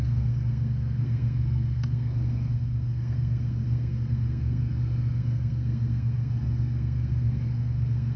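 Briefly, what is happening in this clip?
A steady low rumble or hum that stays even throughout.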